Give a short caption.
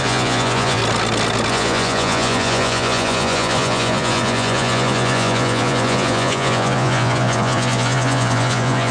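Crawler bulldozer's engine running steadily as its steel tracks roll over a wrecked car, with a few sharp knocks from the crumpling body.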